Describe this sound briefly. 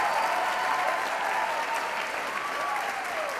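Audience applauding, with a few cheers rising and falling above the clapping.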